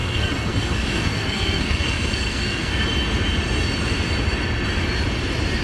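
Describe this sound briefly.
Freight cars of a BNSF mixed freight train rolling past on a curve: a steady low rumble with thin, high-pitched wheel squeal as the wheels grind against the curved rail.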